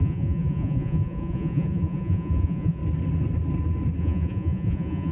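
Jet airliner heard from inside the cabin during the takeoff roll: a loud, steady low rumble of the engines at takeoff power and the run down the runway, with a thin steady whine on top.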